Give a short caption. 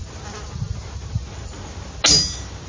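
A faint steady background of buzzing insects with a few soft knocks.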